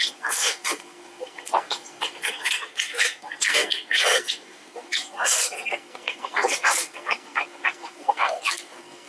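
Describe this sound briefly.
Close-up slurping of spicy instant noodles sucked in off chopsticks.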